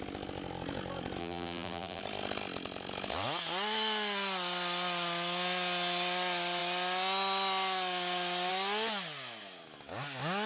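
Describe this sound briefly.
Husqvarna 562 XP two-stroke chainsaw idling.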